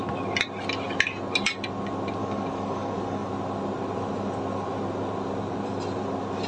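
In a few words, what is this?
spoon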